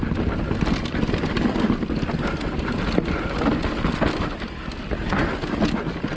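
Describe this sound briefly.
Specialized Kenevo e-mountain bike ridden down a forest singletrack: a continuous rumble of tyres over dirt and roots, with a dense clatter of knocks and rattles from the bike.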